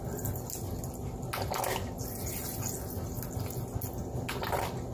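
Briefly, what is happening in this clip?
Plastic bottle of lemon juice squeezed upside down over a plastic bowl of seafood: juice squirting and dripping into the bowl.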